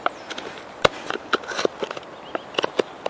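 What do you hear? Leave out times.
Knife carving a notch into a wooden bow-drill fireboard.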